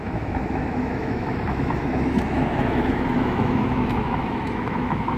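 A truck driving past on the street, its engine and tyres a steady drone with a low rumble that fades away near the end.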